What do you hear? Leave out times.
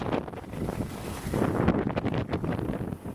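Wind buffeting the microphone of a skier's camera on a fast downhill run, mixed with skis scraping over firm, chopped-up snow. The noise surges and eases over and over.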